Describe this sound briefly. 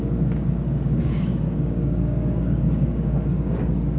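Electric train car running on the Toyama Chiho Railway line, heard from inside the car: steady motor and wheel rumble.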